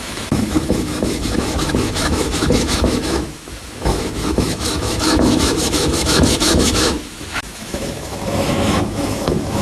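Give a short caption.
Stainless steel scouring pad rubbed against a rusty gun barrel to scrub the rust off, faint scratchy strokes.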